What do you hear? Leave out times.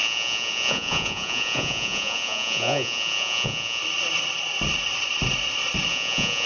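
Electric motor driving the pickup prototype's shaft of spinning wheels, running at low power with a steady high whine.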